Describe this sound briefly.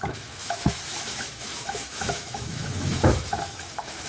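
Wooden spoon stirring thick baby cereal porridge in a saucepan on a gas cooker, scraping through it and knocking against the pan a few times, over a steady hiss.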